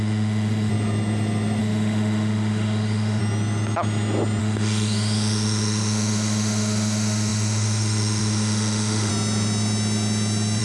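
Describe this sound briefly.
Inside the cockpit of a climbing MU-2 Marquise, recorded through the intercom: the steady low drone of the Garrett turboprops and propellers with electrical hum and hiss.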